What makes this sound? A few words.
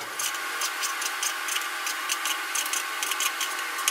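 knife chopping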